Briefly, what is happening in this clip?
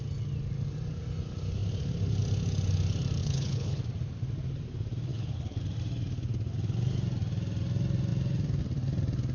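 A steady low engine drone runs under the scene.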